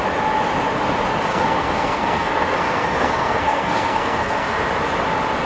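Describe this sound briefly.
Bucharest metro train on line M1 running between stations, heard from inside the car: a steady rumble of wheels and running gear.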